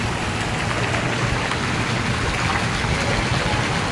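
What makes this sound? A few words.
water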